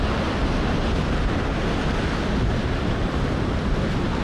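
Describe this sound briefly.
Steady wash of surf breaking on a rocky shoreline, with wind buffeting the microphone.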